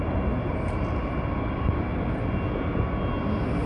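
The Antonov An-225's six turbofan engines are heard steadily from a distance as the aircraft taxis: a rumble with a faint steady whine over it. A single brief click comes about two seconds in.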